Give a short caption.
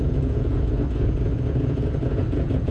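Steady rush of wind on the microphone and sea water running along the hulls of a sailing catamaran under way in choppy open water, heavy in low rumble.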